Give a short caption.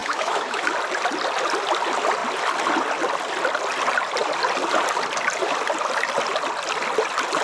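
River water flowing steadily, a continuous rushing with constant small burbles and splashes.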